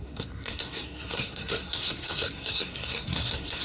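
Wire whisk beating yogurt in a plastic bowl, its wires clicking against the bowl in a quick, steady run of about five or six clicks a second that starts about half a second in.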